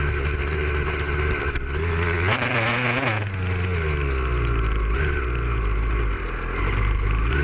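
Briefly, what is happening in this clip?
Motocross bike engine heard on board, its revs climbing and falling again and again as the rider goes through the gears, with a few sharp knocks along the way.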